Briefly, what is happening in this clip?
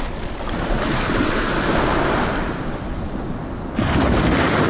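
Small sea waves breaking and washing up a sandy shore: three surges of surf hiss.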